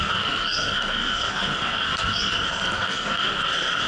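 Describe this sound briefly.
A dense frog chorus calling steadily after rain, a continuous trill at two pitches.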